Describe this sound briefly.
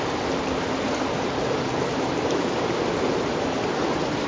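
Shallow creek water running steadily over a stony, gravelly bed, an even rushing babble.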